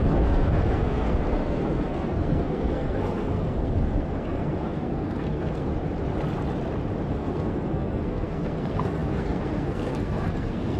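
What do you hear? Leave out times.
Steady wind rumbling on the microphone, mixed with river water lapping against a rocky bank.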